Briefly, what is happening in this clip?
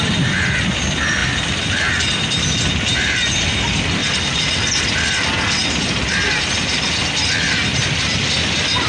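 A continuous rapid clicking, ratchet-like rattle.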